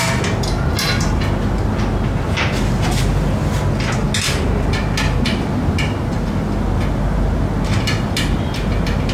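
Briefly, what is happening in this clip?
Metal parts of a CNC router leg kit clanking and knocking as a long black metal bracket is handled and fitted against the leg frame and controller mount tray: a string of irregular clanks and taps.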